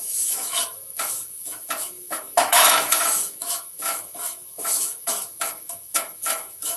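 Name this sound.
spoon in pan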